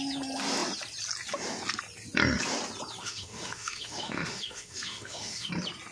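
Pigs grunting, many short calls close together, growing busier from about two seconds in.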